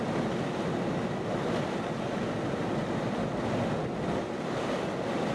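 Wind blowing across the microphone, a steady rushing noise with slight rises and falls.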